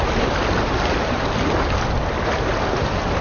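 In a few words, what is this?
stream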